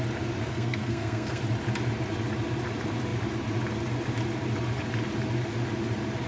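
Chicken pieces deep-frying in a wok of hot oil: a steady bubbling sizzle with scattered small pops, over a steady low hum.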